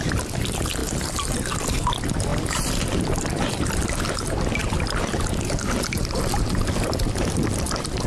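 Loud, steady rushing noise with no clear tones or beat: the masking sound track of a subliminal-affirmation audio.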